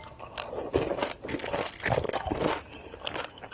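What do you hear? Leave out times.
A person eating close to the microphone: a quick, irregular run of biting and chewing crunches that goes on without a break.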